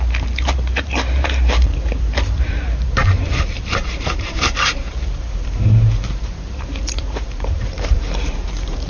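Wet clicks and taps of a knife cutting through a slab of cream-sauced salmon on a wooden board while a gloved hand holds and lifts the pieces. The clicks come thickest in the first half and thin out later.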